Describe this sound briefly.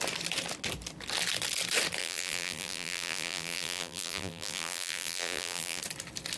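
Foil trading-card packs crinkling and rustling as they are handled and set down in stacks, in irregular short bursts.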